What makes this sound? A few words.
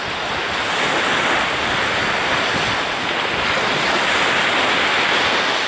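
waves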